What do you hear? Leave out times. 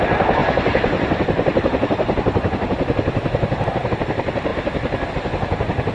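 Boeing CH-47 Chinook tandem-rotor helicopter hovering low, its two rotors beating in a fast, steady rhythm.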